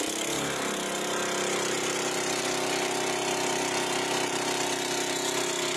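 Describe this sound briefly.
Small engine-driven water pump on a bowser skid, running steadily under load while it feeds a fire-fighting hose and nozzle.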